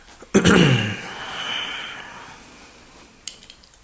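A man coughs once, sharply, about half a second in. A quiet pause with a few faint clicks follows.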